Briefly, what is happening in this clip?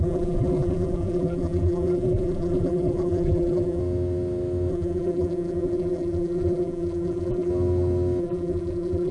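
Cabin drone of a Boeing 717-2BL's rear-mounted Rolls-Royce BR715 turbofans in flight.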